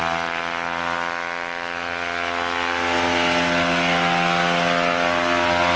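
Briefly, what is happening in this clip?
Small engine on a homemade rotor machine running rough and low.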